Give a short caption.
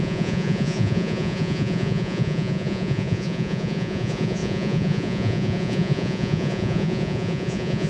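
Combine harvester running steadily under working load, heard from inside the cab: a continuous engine and threshing drone with a steady low hum, while it harvests wheat and unloads grain through its auger.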